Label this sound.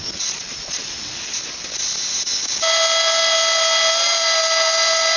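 spindle sander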